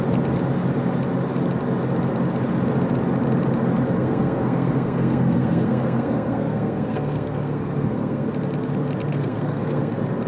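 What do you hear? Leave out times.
A car driving along a paved road, with a steady engine hum and tyre noise.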